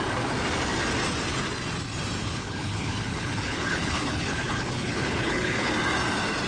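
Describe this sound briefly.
Union Pacific freight train's cars rolling past at speed, a steady loud rumble of wheels on rail with a thin wheel squeal drifting in and out.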